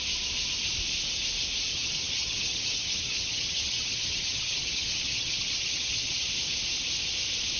Cicada, traffic sound, Zoom H2n MS+XY
14 August 2017, ~12:00